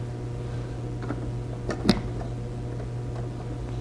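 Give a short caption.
A few light, irregular clicks and taps of 3D-printed plastic clock parts as the hands are pushed onto the clock's hand shaft.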